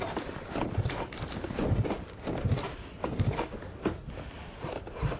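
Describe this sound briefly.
Yamaha JOG Aprio Type II's small two-stroke engine being cranked over and over, sputtering in uneven bursts without catching.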